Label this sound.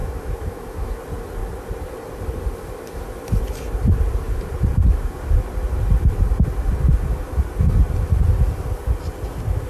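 handling noise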